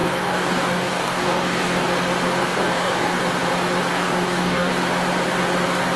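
KOMO VR 1205TT Mark II twin-head CNC router running without cutting: a steady machine hum under an even hiss that does not change.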